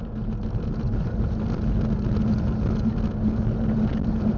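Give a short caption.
Car pulling away from a standstill on a snow- and ice-covered road on Continental ExtremeContact DWS06 tyres, heard from inside the cabin.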